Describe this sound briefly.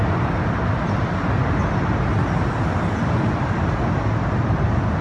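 Steady traffic noise from the elevated highway overhead.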